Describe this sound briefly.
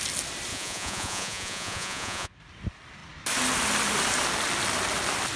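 Street traffic and rain noise in a string of short clips that cut off abruptly one after another.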